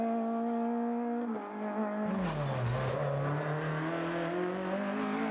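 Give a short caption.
Renault Clio RS race car's four-cylinder engine at high revs, pulling hard up through the gears: the pitch climbs steadily and drops back at each shift, about half a dozen times.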